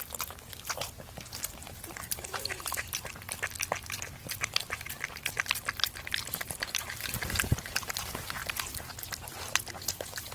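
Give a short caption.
Dachshund licking and nibbling a newborn puppy clean after birth: faint, irregular wet clicks and smacks of the dog's mouth and tongue, over a steady low hum.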